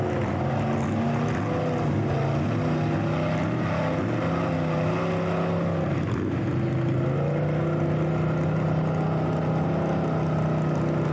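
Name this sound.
truck engine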